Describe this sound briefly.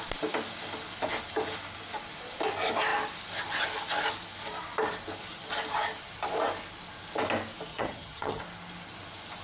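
A spatula stirring chopped tomatoes and spices frying in a non-stick pan.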